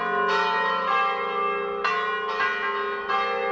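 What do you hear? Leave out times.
A tower peal of four swinging church bells, tuned to F3, rung all together as a solemn full peal (plenum), with overlapping strikes over a steady hum.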